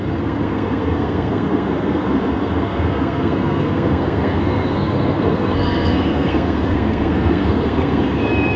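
WDP4D diesel-electric locomotive's EMD 710 two-stroke V16 diesel engine running steadily beside the platform, a deep even rumble that grows slightly louder.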